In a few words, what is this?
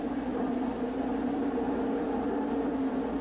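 model train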